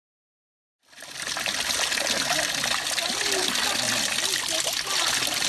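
Spring water pouring steadily from a carved spout of a stone fountain and splashing into the basin below, fading in about half a second in after silence.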